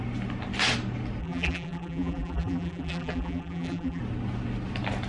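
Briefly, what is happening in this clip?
Paper envelope and greeting card being handled and opened: irregular rustling and crinkling with small clicks, in scattered bursts over a steady low hum.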